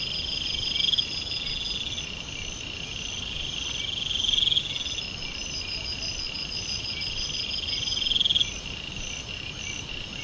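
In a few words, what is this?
owl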